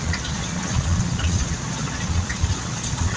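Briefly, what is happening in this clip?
Steady rain falling on wet, muddy ground, an even hiss with scattered ticks of single drops.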